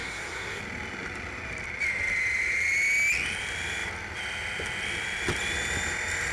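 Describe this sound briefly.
1/10-scale RC car's motor and drivetrain whining over tyre and road noise as it drives.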